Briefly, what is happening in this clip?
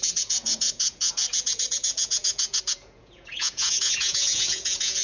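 Small aviary parrots chattering.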